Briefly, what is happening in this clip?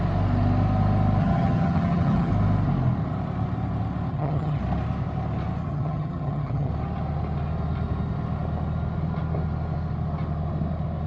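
John Deere 6330 tractor's diesel engine running steadily.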